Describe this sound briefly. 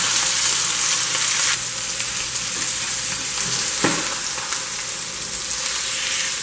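Chunks of beef chuck roast sizzling steadily as they sear in a pan on medium-high heat.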